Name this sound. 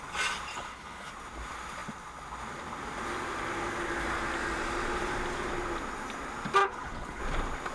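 car horn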